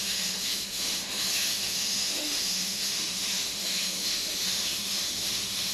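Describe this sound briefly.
Gravity-feed air spray gun hissing steadily as it sprays paint, with a low steady hum underneath.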